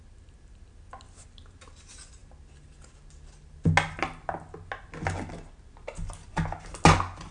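A plastic dairy-snack cup being opened by hand: a run of sharp, irregular clicks and crinkles from the lid being pried and peeled off, with the cup knocking on the table. It starts about three and a half seconds in, after a quiet start.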